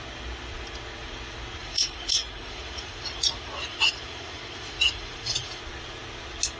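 Sharp plastic clicks and taps from a transforming robot toy figure's parts as an accessory is tried against a slot in its paw. There are about seven clicks: two louder ones about one and a half seconds in, then fainter, scattered ones.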